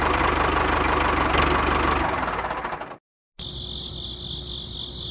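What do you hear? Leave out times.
Miniature toy tractor's small motor running with a dense, rattling chug as it drives along, towing a water-tanker trailer. It is heard in two long stretches broken by abrupt cuts, with a high, shrill buzz filling the gaps between them.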